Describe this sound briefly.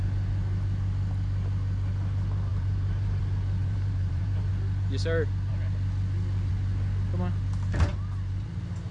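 A lifted full-size pickup truck's engine running at a slow crawl as it creeps down a rutted dirt trail.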